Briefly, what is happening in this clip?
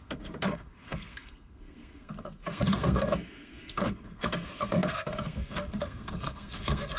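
A toothbrush scrubbing small, grimy Brembo brake caliper hardware wet with white spirit, in fast repeated rasping strokes.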